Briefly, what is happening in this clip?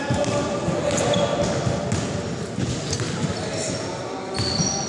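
Basketball bouncing and being dribbled on a hardwood gym floor, mixed with players' voices, echoing in a large gymnasium.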